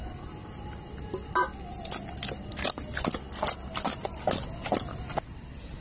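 Kitchen utensils knocking and clinking during food preparation: a quick run of sharp knocks, about two or three a second, then one last knock after a short gap.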